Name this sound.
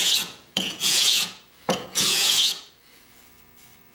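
cabinet scraper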